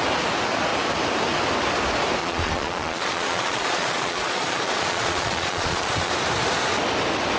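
Heavy downpour: rain pouring down in a dense, steady hiss.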